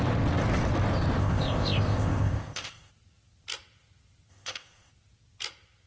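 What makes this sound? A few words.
ambience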